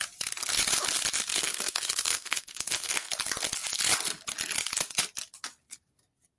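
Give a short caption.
Foil baseball card pack wrapper being torn open and crinkled in the hands close to the microphone.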